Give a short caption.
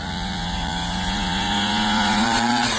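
Small engine of a mini motocross bike revving as it is ridden.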